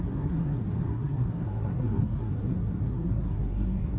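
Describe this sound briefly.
Steady cabin noise inside a Boeing 757-200 on approach: an even rumble of the engines and airflow, with a faint steady whine above it.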